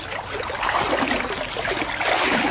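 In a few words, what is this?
wading water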